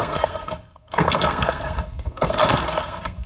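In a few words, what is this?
outboard pull-starter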